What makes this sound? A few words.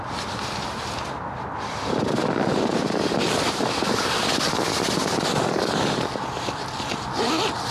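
fabric rustling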